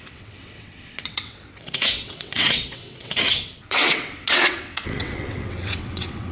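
A narrow hand file scraping across the metal end of a dagger's tang in about five short strokes, between about two and five seconds in.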